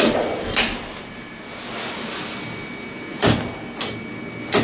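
Sharp clicks and clunks from the car-panel push buttons of a DEVE hydraulic elevator, the emergency stop among them, being pressed: two in the first second, then more from about three and a half seconds on. A faint steady hum runs underneath.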